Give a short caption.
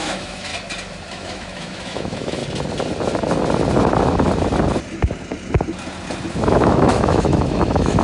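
Covered hopper car rolling slowly on the track.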